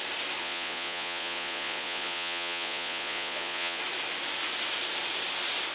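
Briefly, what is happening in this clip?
Vegetables and spices for an eggplant sauce sizzling steadily in a hot skillet as they are stirred.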